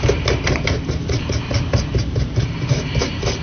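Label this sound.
spatula on sieve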